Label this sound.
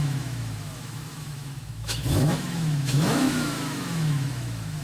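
car engine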